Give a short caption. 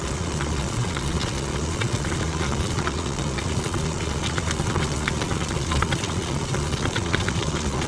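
Doenjang soup boiling hard in an earthenware pot on a gas stove: a steady rush of noise with many small pops from bursting bubbles.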